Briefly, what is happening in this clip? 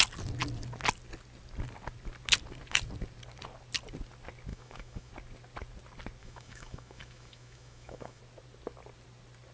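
Close-miked mouth and swallowing sounds of a man drinking makgeolli from a metal bowl.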